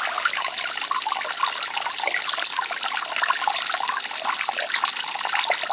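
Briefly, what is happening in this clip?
Water trickling and splashing steadily: a constant hiss of running water dotted with many small drips and splashes.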